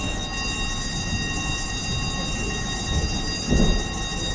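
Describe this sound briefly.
Division bells ringing steadily, summoning councillors to vote in a division, under low chatter and movement of people in the chamber.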